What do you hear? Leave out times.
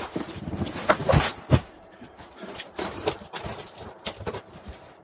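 Unpacking a drum kit: plastic wrapping and bubble wrap rustling in longer stretches, between scattered clunks and knocks of drums, stand hardware and cardboard boxes being handled and set down.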